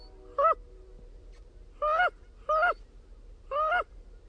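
Four loud, short Canada goose honks, irregularly spaced, each note sliding up and then breaking down at its end.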